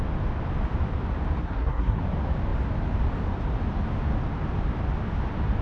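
Steady low outdoor rumble with a hiss above it, without any distinct knocks or clicks.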